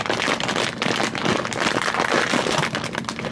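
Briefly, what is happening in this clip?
Foil blind bag crinkling and crackling in the hands as it is opened, a dense run of quick crackles throughout.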